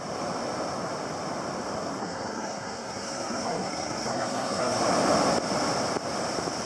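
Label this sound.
ocean waves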